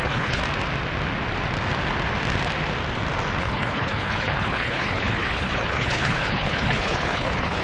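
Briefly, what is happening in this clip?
RS-25 liquid-hydrogen/liquid-oxygen rocket engine firing in a static hot-fire test: a continuous, steady rumble and hiss.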